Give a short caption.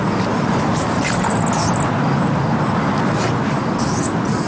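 Short bursts of hissy rustling as a small dog noses and paws through lawn grass, with faint, evenly repeating insect chirping in the background.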